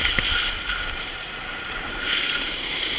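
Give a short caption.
Edges scraping and hissing across groomed, packed snow during a downhill run, swelling and fading with each turn, with a few sharp clicks and a light wind rumble on the microphone.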